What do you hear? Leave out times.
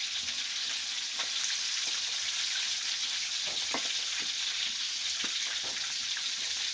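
Hot oil sizzling steadily in a karahi as food deep-fries, with scattered light clicks of a metal utensil against the pan.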